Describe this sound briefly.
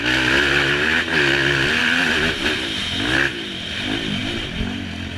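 Racing ATV engine revving up and falling back again and again as it is ridden hard along a rough dirt trail, with repeated knocks and rattles from the machine jolting over the ground.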